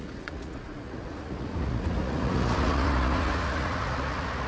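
A car passing along the road. Its engine hum and tyre noise swell to a peak about three seconds in, then slowly fade.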